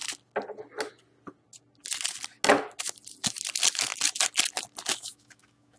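Foil wrapper of a 2013-14 Panini Titanium hockey card pack crinkling and tearing open by hand. Quick sharp rustles come in two bunches, a short one at the start and a longer, denser one in the middle, then fade to a few light ticks as the cards come out.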